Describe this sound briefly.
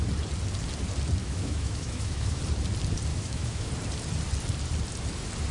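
Steady rain with a continuous low rumble of thunder, used as an ambience track.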